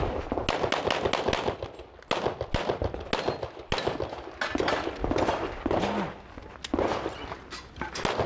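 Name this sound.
pistol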